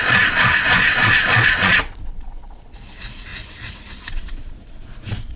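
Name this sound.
sandpaper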